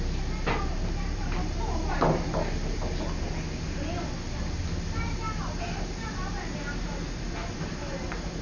In a small Tourists Recreation Area, Cicadas sound, Very hot days